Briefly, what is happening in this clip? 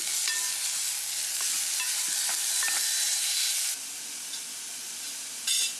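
Minced garlic and green onion sizzling in sesame oil in a pot, stirred with a wooden spatula that clicks and knocks against the pot.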